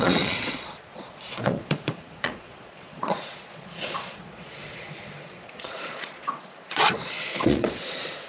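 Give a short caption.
A small brown trout flapping and knocking against the aluminium floor of a small boat.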